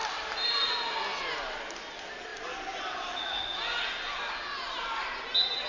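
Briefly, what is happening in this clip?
Referee whistle blasts over steady crowd chatter in a large gym.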